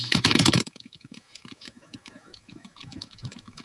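Typing on a computer keyboard: a quick, loud run of keystrokes in the first second, then scattered faint key clicks.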